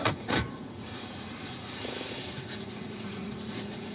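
Tesla Model Y glovebox lid pushed shut: two sharp plastic clacks in quick succession, the second louder as it latches. A faint steady hum follows.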